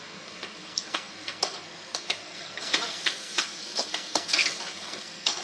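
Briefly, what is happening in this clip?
Perforated steel skimmer ladle scraping and clinking against the side of an aluminium pot while stirring vegetables frying in oil.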